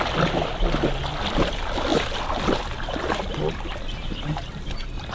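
Low, indistinct voices come and go over continual crackly rustling, like reeds and clothing brushing against the microphone.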